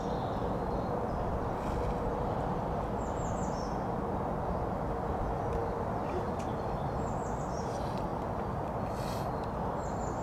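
Outdoor woodland ambience: a steady background rush with small birds giving short, high, falling chirps now and then.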